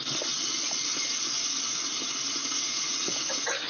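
A steady watery hiss with a few faint clicks, cutting out abruptly near the end.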